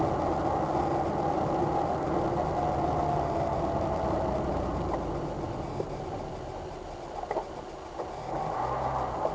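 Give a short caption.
Car driving slowly on a rough, broken lane, heard from inside the cabin: steady engine and tyre noise with a few short knocks from the uneven surface.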